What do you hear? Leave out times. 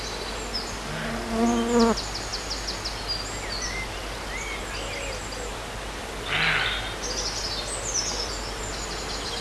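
Roe deer barking.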